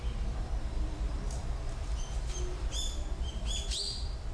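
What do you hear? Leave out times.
Birds calling.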